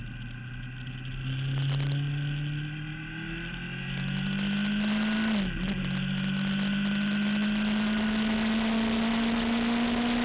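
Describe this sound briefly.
Engine of a vehicle lapping a race track, heard onboard.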